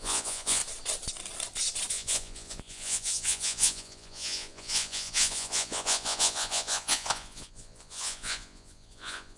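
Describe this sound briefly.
A kitchen knife scraping the scales off a snakehead fish.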